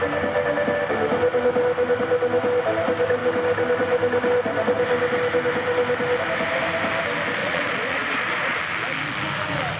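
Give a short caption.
A gate full of motocross bikes revving.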